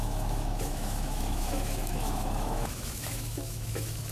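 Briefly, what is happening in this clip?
Plastic-gloved hands tossing and mixing soft noodles, greens and shrimp in a large aluminium basin.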